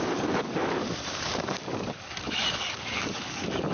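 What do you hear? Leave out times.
Traxxas Slash 2WD RC truck's electric motor and gears whining, rising and falling in pitch with the throttle, over a steady rattle of tyres and chassis on brick paving, heard from a camera mounted on the truck.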